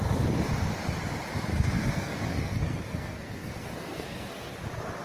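Small sea waves breaking and washing up onto a sandy beach, with wind buffeting the microphone in a low, uneven rumble.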